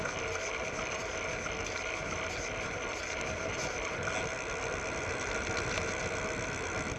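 Koga Kimera road bike rolling along rough asphalt, heard from a camera mounted under the saddle: a steady rumble of tyre and road noise with a constant hum.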